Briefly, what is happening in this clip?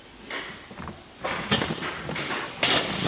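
Automatic wood-milling machine's spindle cutters machining holes and a circular groove in a round wooden drum flange.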